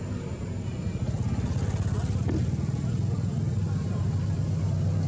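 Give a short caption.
Steady low rumble of motor traffic with faint human voices in the background.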